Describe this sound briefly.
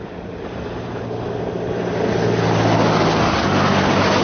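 Mercedes E-Class All-Terrain driving past through snow: a steady engine note under the rushing hiss of tyres in snow, swelling as the car nears.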